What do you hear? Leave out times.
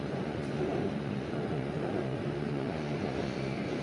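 MRT Blue Line electric metro train running steadily between stations, a low, even rumble of wheels and running gear heard from inside the car.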